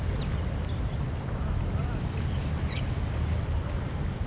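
Wind buffeting the compact camera's built-in microphone: a steady low rumble. A couple of short, high chirps come through, about half a second and three seconds in.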